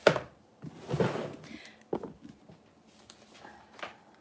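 Handling sounds at a kitchen counter as a cookbook is picked up and opened: a sharp knock near the start, a short rustle about a second in, another knock just after two seconds, and a faint tap near the end.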